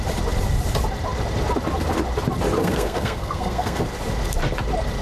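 Cardboard boxes being handled and shoved into a wooden chicken coop: repeated scraping, rustling and light knocks over a steady low rumble.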